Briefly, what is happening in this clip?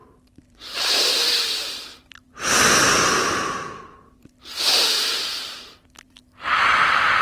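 A man's slow, deep yogic breathing: in through the nose and out through the mouth.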